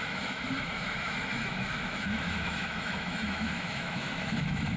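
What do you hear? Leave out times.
Scuba diver breathing through a regulator, heard through an underwater camera housing.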